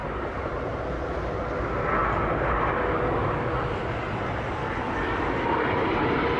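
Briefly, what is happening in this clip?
Airbus A330 airliner on landing approach, its Rolls-Royce Trent 700 turbofans giving a steady jet rumble with a whine.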